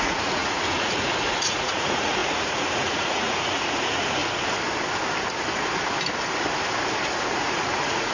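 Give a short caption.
A steady rain-like hiss.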